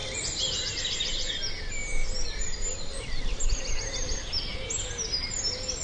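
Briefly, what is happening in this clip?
Songbirds singing in the trees: many short, high trilling phrases, one after another, over a low steady background rumble.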